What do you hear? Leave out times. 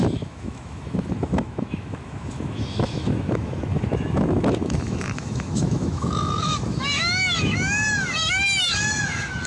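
A low rumble of vehicle and wind noise with scattered knocks.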